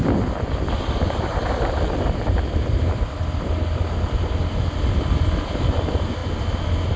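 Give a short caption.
Wind rushing over the microphone of a moving motorcycle, with a low steady rumble from the ride underneath and gusts that swell and fade.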